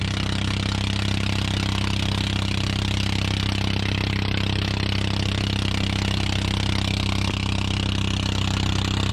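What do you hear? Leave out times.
Outrigger boat's engine running steadily at speed under a loud rush of water spray and wind.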